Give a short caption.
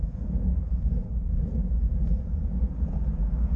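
Steady low wind rumble on the microphone with road noise while travelling along the road.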